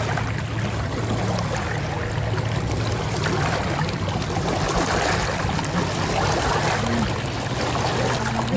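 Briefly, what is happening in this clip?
River water flowing and lapping against the bank.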